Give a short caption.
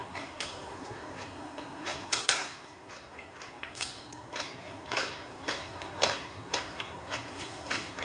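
Close-up eating sounds: chewing with a metal spoon and chopsticks clicking and scraping against stainless steel trays and bowls, in many short irregular clinks.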